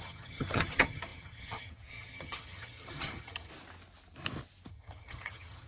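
A few sharp knocks and clunks over a low steady hum; the loudest knocks come about half a second in, with smaller clicks after.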